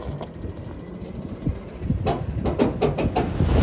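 Low, steady rumble of heavy diesel machinery, with a quick run of knocks a little past the middle. Near the end a rushing noise swells.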